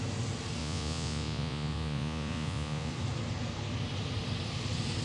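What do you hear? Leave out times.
Steam locomotive 5910 venting steam in a loud, steady roar, a deep rumble under a broad hiss.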